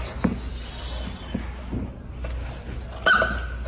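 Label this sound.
dog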